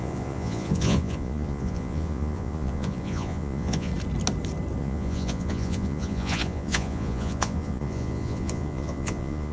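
Steady low workshop rumble with a faint steady tone, broken by scattered light clicks and scrapes from hands and tools working vinyl wrap film on a car body.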